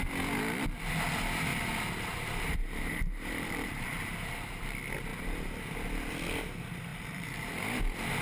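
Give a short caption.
Motocross bike engine at race pace, heard up close, revving up and dropping back over and over as the rider accelerates out of turns and shifts, over a steady rushing hiss. A few sharp knocks from the bike over the rough track.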